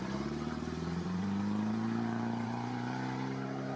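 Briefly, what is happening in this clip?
Off-road 4x4's engine revving hard under load.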